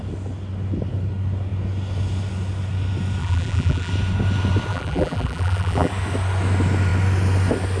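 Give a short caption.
Airbus A319-112 airliner's CFM56 turbofan engines as it takes off past.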